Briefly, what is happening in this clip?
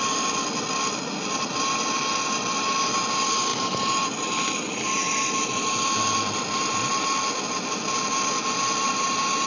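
Brazing torch flame hissing steadily with a steady high whistle, held on the copper charging-pipe joint of a refrigerator compressor while the pipe is brazed on.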